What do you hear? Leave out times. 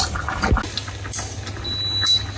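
Light knocks and clicks of wooden chopsticks and a steel pot lid as herbs are stirred in a pot of boiling water, over a low steady hum.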